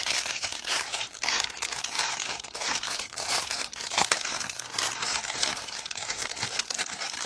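Clear plastic wrap and the plastic bags of diamond painting drills inside it crinkling and rustling as fingers pick at and pull the wrap, with a steady run of small crackles.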